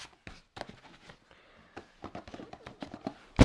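Plastic DVD cases being handled and pushed onto a shelf: a string of clicks, taps and scrapes, then one loud knock about three and a half seconds in as the handheld camera is set down.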